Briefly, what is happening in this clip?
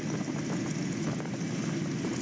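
1929 Ford Tri-Motor's radial piston engines droning steadily with their propellers turning, heard from inside the cabin on the approach to landing.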